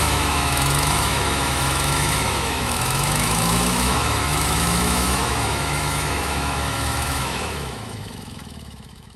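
An engine running and revving, its pitch rising and falling several times, then fading away over the last couple of seconds.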